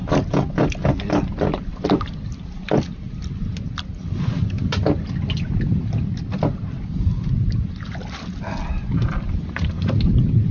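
Wind buffeting the microphone and water slapping a small wooden canoe, a steady low rumble. A quick run of knocks on the wooden hull comes in the first three seconds, with a few more knocks a little later.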